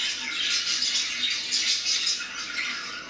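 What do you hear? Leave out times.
Budgerigars chattering and warbling without pause, a dense stream of quick chirps and squawks.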